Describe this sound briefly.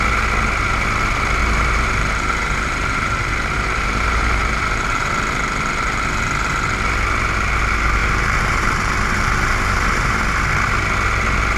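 Small camera drone's electric motors and propellers whirring steadily, heard close up from the onboard camera.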